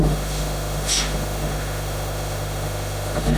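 Steady electrical mains hum with a buzzy stack of overtones in the sound system, with the presenter's microphone cut out. A few faint clicks near the end.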